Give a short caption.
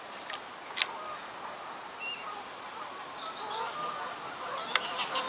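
Flock of geese honking, many short calls overlapping.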